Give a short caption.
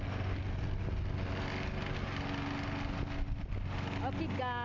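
Stiga walk-behind lawn mower's engine running steadily while mowing grass, with wind buffeting the microphone.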